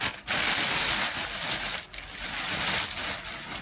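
Rustling and handling noise close to the microphone, in two stretches of hiss with a few light clicks.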